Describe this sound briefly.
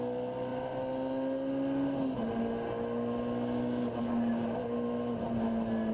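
Ford Fiesta R2 rally car's 1.6-litre four-cylinder engine, heard from inside the cockpit while driven hard on a stage. The revs climb and drop again and again with gear changes.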